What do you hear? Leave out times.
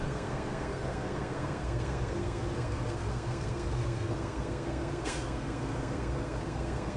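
Steady low mechanical hum, with scattered light clicks and knocks over it.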